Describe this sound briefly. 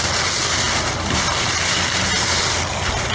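Plastic packaging crinkling and rustling as it is handled by hand, a dense, uneven crackle of many small crinkles.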